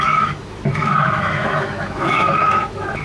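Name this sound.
spatula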